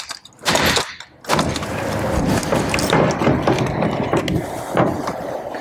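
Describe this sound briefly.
A few sharp knocks of a hammer tapping a corroded, stuck outboard control cable end to drive it out of the forward control unit.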